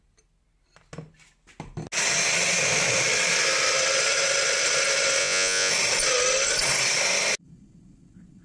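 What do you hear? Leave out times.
A centre punch being struck on a crucible (wootz) steel bar in a vise, about six sharp metallic taps.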